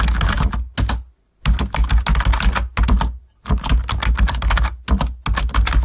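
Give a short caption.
Ballpoint pen writing on paper: quick scratching strokes in runs.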